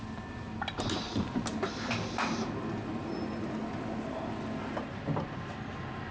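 Power-operated door of an RhB Allegra ABe 8/12 railcar opening: a whirr with a run of clicks and clunks for about a second and a half, loudest near the end of the movement. Two lighter knocks follow a few seconds later.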